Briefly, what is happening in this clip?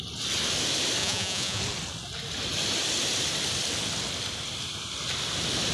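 Choppy, wind-driven lake waves breaking and washing onto the shore, a loud steady rush that swells and eases slightly, with wind buffeting the microphone.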